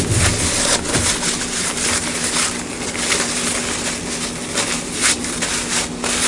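Soft, scattered rustling and crinkling of a paper towel being rubbed between the hands, over a faint steady hum.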